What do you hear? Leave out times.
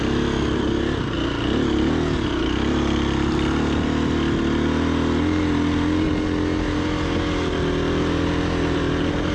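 Dirt bike engine running under throttle while climbing a rocky trail. The pitch holds fairly steady with small rises and falls.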